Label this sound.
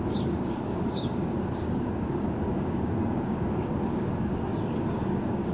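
traffic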